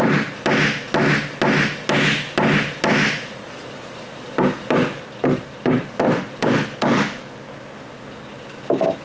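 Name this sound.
hammer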